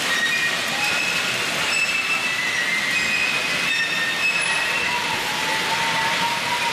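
H0-scale model freight train carrying lorries on low wagons rolling around a curve, with short high squeals from the wheels over a steady background noise. A thin steady tone joins about two-thirds of the way through.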